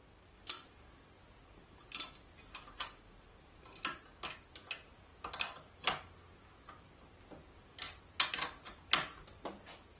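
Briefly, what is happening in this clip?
Irregular sharp metallic clicks and clinks of a steel socket and ratcheting spanner being fitted and worked on the nut of a shop-made rivnut setting tool, turning the nut to draw up the stud and collapse the rivnut in sheet metal.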